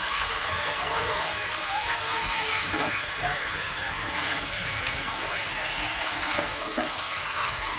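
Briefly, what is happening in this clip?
Marinated chicken pieces sizzling steadily in hot oil on a flat pan as they are turned over with a metal spatula, with a few light scrapes and taps of the spatula on the pan.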